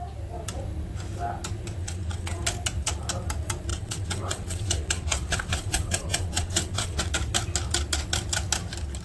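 Wire whisk beating eggs into kefir in a glass bowl, the wires clicking faintly and evenly against the glass about five times a second, starting about one and a half seconds in.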